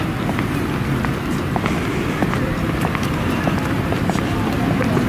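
Footsteps on a paved sidewalk, irregular sharp clicks about two a second, over steady street noise, with passers-by talking.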